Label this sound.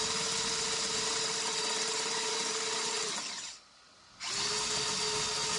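electric motor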